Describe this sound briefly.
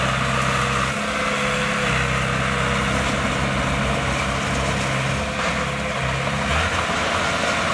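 Heavy diesel engine of earthmoving machinery running continuously.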